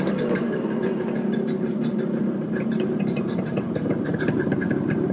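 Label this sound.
motorcycle engine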